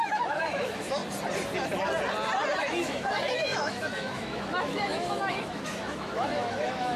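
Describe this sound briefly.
Crowd chatter: many people talking at once.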